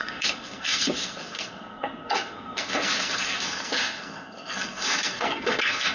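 Light scattered clicks and rubbing from wires and plastic parts being handled inside an electrical breaker panel, with a longer stretch of rubbing about halfway through.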